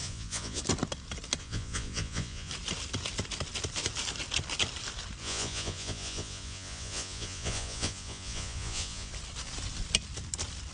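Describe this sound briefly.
Rustling and crackling of dry garden debris and plant material being cleared from a flower bed, with frequent sharp clicks.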